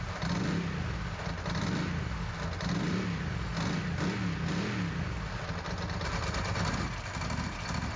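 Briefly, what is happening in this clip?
Ducati 916's 916 cc 90° L-twin engine running unevenly at low revs.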